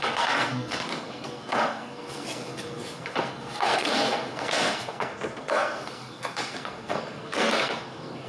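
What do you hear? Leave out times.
The plastic upper air deflector of a 2018 Honda Gold Wing being pried off by hand: its retaining clips snap loose and the panel clacks against the fairing. It makes a string of irregular sharp clicks and snaps.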